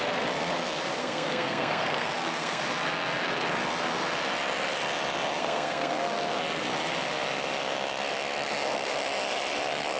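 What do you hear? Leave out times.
Racing kart engines at high revs, buzzing as the karts race past. Their pitch rises and falls as the drivers accelerate and lift off through the corners.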